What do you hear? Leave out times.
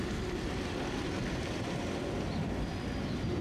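Street sounds.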